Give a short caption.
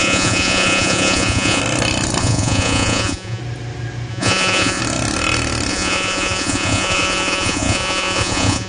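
GISON GP-7000R mini pneumatic air hammer, rated 7,000 blows per minute, running with a pointed chisel against a stone slab as a fast, even buzzing hammer.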